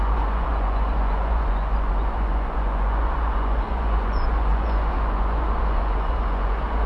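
Steady low rumble of a departing Class 66 diesel freight train and its cement tank wagons, heard from a distance. A faint bird chirp comes about four seconds in.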